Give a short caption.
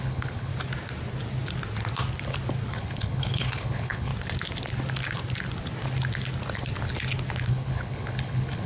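A puppy crunching and chewing a baby carrot: many sharp, irregular crunches, in clusters, over a steady low hum.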